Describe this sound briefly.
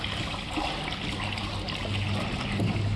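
Thick acid slurry pouring in a steady stream from a plastic bucket into a plastic drum of caustic water solution, a continuous trickling splash.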